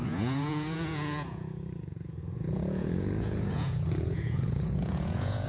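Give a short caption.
Dirt bike engines running hard, revving up and down several times, the pitch rising and falling with the throttle.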